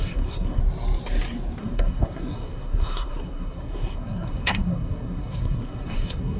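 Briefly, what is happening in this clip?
Low, steady road and engine rumble inside a moving car's cabin as it turns and drives on, with short, irregular rubbing and scraping noises over it.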